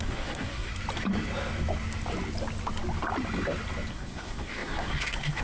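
Scattered knocks and clicks on a small fishing boat, over a faint steady low hum, while a hooked fish is brought up on a jigging rod; a quick flurry of sharp clicks comes near the end.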